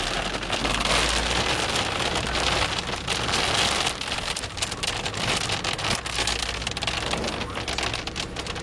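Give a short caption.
Heavy rain mixed with hailstones pelting a car's windscreen and roof, heard from inside the car.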